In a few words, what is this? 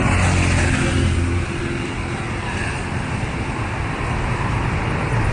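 road traffic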